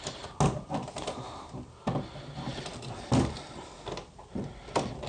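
Metal latch clips on a wooden shipping crate being unclipped, with hands knocking on the wooden lid. There are a handful of sharp clicks and knocks, the loudest about half a second in and about three and a half seconds in.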